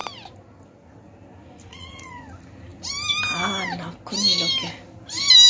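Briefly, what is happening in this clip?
Kittens mewing: a series of about seven high-pitched mews, each rising and falling in pitch.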